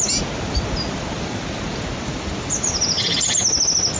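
Small birds singing in high-pitched chirps: a short phrase at the start, then a longer trill of rapid repeated notes that falls slightly in pitch, about two to four seconds in.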